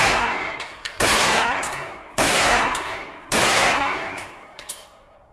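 Four single shots from a CZ Scorpion Evo 3 S1 semi-automatic carbine in 9×19 mm, a little over a second apart, each very loud with a ringing tail in the small range booth.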